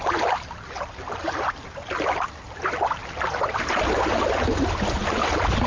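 Water splashing and sloshing as a small plastic toy figure is dipped and swished through shallow water. A low rumble joins about three and a half seconds in.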